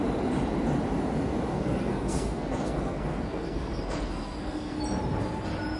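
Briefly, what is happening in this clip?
R62A subway train pulling into an underground station: a loud, steady rumble of steel wheels on the rails, with scattered clicks.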